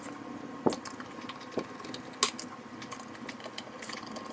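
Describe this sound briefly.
Irregular small clicks, taps and clatter of hands working on a thermal receipt printer: a screwdriver on small screws, the plastic housing and the metal print mechanism being handled, and cable connectors being fitted.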